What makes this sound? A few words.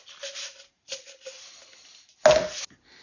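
cup handling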